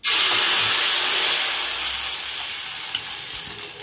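Adai batter sizzling as it is poured onto a hot iron pan, the sizzle starting suddenly and slowly dying down.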